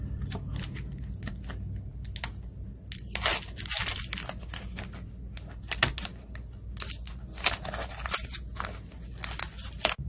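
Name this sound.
paper wrapper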